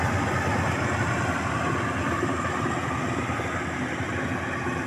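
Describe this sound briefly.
FMWorld rice combine harvester running steadily while harvesting.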